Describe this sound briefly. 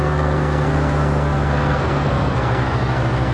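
Paramotor engine and propeller running.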